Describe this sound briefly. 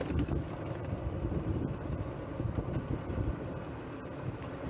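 Golf cart being driven: its drive motor running steadily with tyre and road noise and occasional light clicks and rattles.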